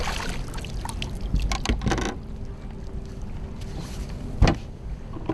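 Handling noise in a small jon boat: a few sharp knocks over rushing noise, with a faint steady hum underneath from about two seconds in.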